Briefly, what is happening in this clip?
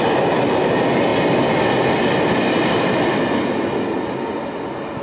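Freight train hauled by a VR electric locomotive passing close by: the steady noise of wagons rolling on the rails.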